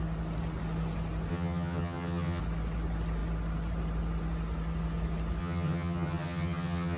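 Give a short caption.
Passenger launch's inboard engine running steadily while the boat cruises, a constant low drone with a steady hum over a rumble.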